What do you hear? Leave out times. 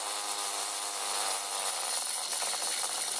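Small motor scooter engine running under way, its pitch climbing and falling again several times as the rider speeds up and slows down, over a steady rushing hiss of wind on the microphone.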